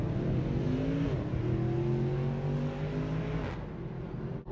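Mercedes-Benz SLS AMG's 6.2-litre V8 accelerating hard past, loud, its pitch climbing through the revs. There is a brief drop in pitch about a second in, then it falls away near the end.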